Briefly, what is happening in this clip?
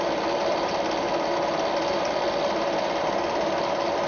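16mm film projector running steadily with a constant mechanical hum and clatter while the silent leader plays.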